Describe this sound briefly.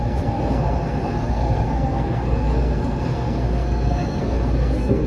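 Taipei Metro C381 steel-wheel metro train running between stations, heard from inside a crowded car: a steady running rumble of wheels on rail with no breaks or changes.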